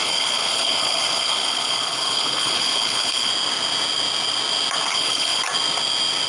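A few sharp metallic clicks in the second half as a hand tool meets the bolts of the Weber 32/36 carburettor's air-cleaner base plate, over a steady high-pitched whine.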